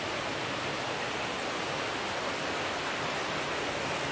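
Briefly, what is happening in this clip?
Water running along a recirculating water channel, a steady, even rushing noise.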